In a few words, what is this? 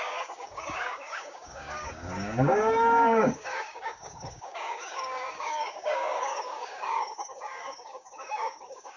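cow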